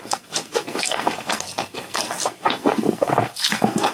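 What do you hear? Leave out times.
Close-miked chewing and crunching of fried, battered Korean market food, a stuffed fried pepper (gochu twigim), as a continuous run of small crisp clicks and wet mouth sounds.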